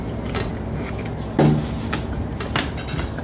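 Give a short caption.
A person eating by hand and chewing, with small clicks and taps of food and fingers on a plate.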